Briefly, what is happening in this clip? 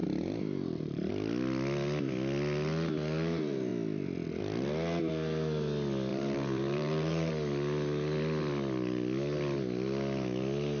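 Kawasaki KLX140RF dirt bike built to 170cc with a big-bore kit and BBR exhaust, its single-cylinder four-stroke engine working hard in deep snow.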